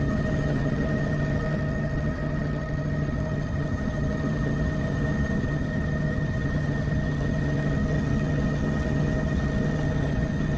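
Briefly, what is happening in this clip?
Helicopter engine and rotor heard from inside the cabin while taking off and climbing: a steady loud drone with a constant high whine over a heavy low rumble.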